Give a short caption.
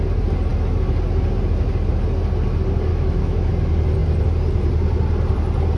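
Inside an Orion hybrid-electric city bus under way: a steady low rumble of drivetrain and road.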